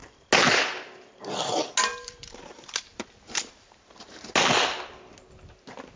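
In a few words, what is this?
handgun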